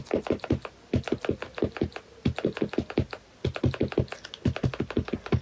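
Rapid light tapping, about five taps a second, of a Versafine Clair ink pad dabbed onto a clear stamp on an acrylic block to ink it.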